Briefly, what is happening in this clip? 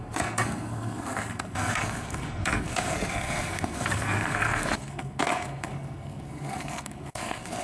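Skateboard wheels rolling on asphalt, broken by sharp clacks of the tail popping and the board hitting the ground as flatground tricks are tried several times.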